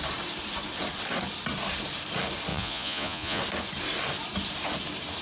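Fingers rubbing and squeezing a crumbly flour and cottage-cheese mixture in an enamel bowl, making soft irregular scratchy rubs about twice a second. This is the dough being worked by hand before it comes together into a ball.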